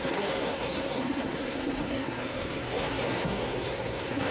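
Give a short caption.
Egg-and-cabbage batter and bread cooking on a hot oiled flat-top griddle: a steady sizzle with a low hum under it, broken by a few sharp clicks.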